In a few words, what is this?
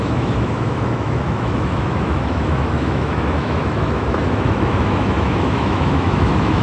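urban ambience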